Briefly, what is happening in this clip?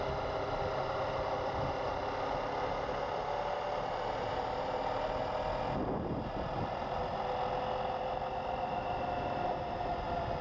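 Motorcycle engine running while riding, its pitch slowly rising and falling with road speed.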